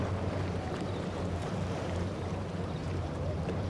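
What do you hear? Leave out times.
Azimut 50 motor yacht running at speed through rough inlet water: a steady low engine drone under the rush of spray and breaking waves, with wind buffeting the microphone.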